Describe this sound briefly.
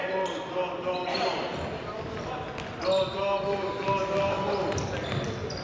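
Futsal game sounds in a sports hall with a wooden floor: voices shouting and calling out, echoing in the hall, with repeated thuds of the ball being kicked and bouncing on the floor.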